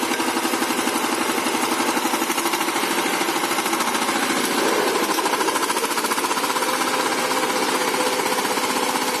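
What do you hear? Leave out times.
A VST Shakti 130 DI power tiller's single-cylinder diesel engine running under load while its rotary blades till the soil: a steady, rapid knocking chug.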